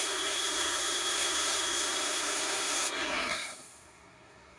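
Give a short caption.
Electric pressure washer running steadily, its motor-driven pump humming under the hiss of the water jet on the wooden deck.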